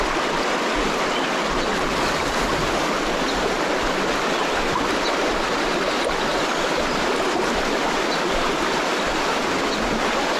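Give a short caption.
Steady rush of a river's current flowing past.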